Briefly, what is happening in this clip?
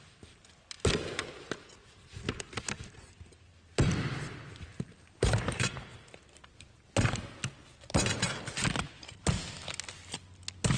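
Metal cutlery clinking and knocking against a metal tray and dishes while a roast pig is carved with a knife and carving fork.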